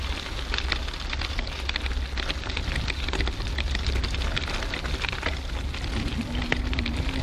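Bicycle rolling over a rough dirt-and-gravel path: a steady crackle of tyres on grit, with many small clicks and rattles from the bike. A constant low wind rumble on the bike-mounted camera's microphone runs under it.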